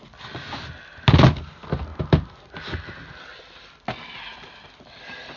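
Plastic VHS cassettes being handled and set down: a few knocks and thunks, the loudest about one and a half seconds in.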